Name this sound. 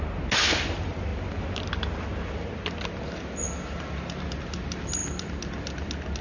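air rifle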